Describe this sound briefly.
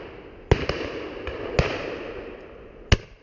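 A rapid, irregular volley of shotgun shots from several guns, about fifteen in all, some close and loud and others fainter, each trailing a long echo.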